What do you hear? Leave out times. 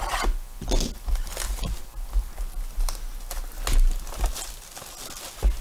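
Plastic shrink wrap being torn and pulled off a sealed cardboard trading-card hobby box, crinkling and rubbing in short strokes, with low bumps of the box being handled.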